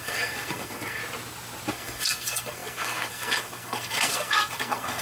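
Scattered light clicks and knocks of the sheet-metal housing and blower motor of a Suburban RV furnace being handled while the motor is freed from its mount, over a faint steady hum.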